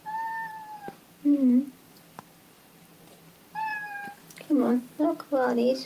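Domestic tabby cat meowing: two thin, high, slightly falling meows, one just after the start and one about three and a half seconds in. Lower, louder murmured voice sounds come between them and through the last second or so.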